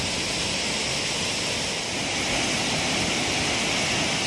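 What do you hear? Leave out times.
Loud, steady rushing of a big waterfall in full monsoon flow, heard close to the falls.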